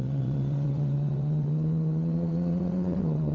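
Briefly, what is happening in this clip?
Kawasaki Z900's inline-four engine under way, its pitch climbing and falling as the bike speeds up and slows.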